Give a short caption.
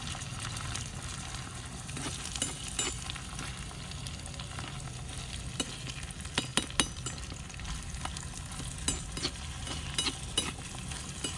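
Sliced onions and vegetables sizzling in a miniature iron wok while a small metal spoon stirs and scrapes them, with sharp clinks of metal on the wok.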